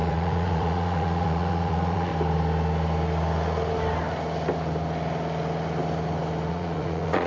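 John Deere 50G compact excavator's diesel engine running steadily under load while the boom and bucket work through a digging cycle, with a steady higher whine over the engine. A single sharp knock comes near the end.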